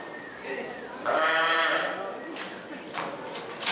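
A roped calf bawling once, a single call of about a second starting about a second in, while it is pinned down and its legs tied. A sharp click just before the end.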